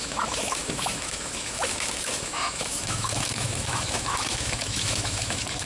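Muscovy ducks being caught by hand and pushed into a woven bamboo cage: short, soft bird calls among scattered clicks, rustles and wing flaps, with a sharper knock a little over three seconds in.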